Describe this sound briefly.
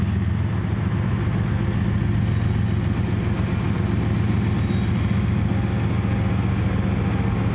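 Diesel freight locomotives, including a BNSF GE ES44C4, rolling slowly past at close range, their engines running with a steady low drone.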